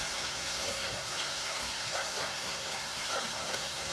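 Steady rushing hiss with faint distant voices talking over it.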